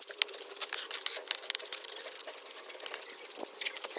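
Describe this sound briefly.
Steel mason's trowel scraping and patting wet cement mortar as it is spread and smoothed in a wooden form: a steady run of irregular scrapes and small clicks.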